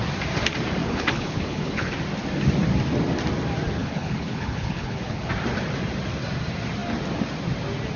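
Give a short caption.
Heavy rainstorm with strong wind: a steady downpour rush with a deep rumble underneath.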